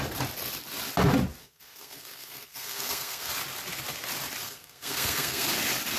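Thin plastic carrier bag rustling and crinkling as a hand rummages through it, with one dull thud about a second in.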